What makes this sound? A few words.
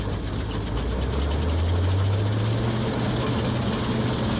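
diesel engine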